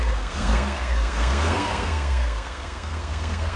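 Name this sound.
car engine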